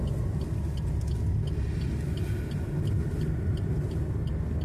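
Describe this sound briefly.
Steady low rumble of a car's engine and tyres heard from inside the cabin while driving.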